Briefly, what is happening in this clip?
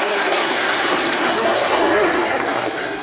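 Turbocharged Barra inline-six engine of a Ford XR6 drag car, revved hard up and down.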